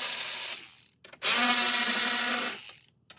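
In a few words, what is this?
electric ratchet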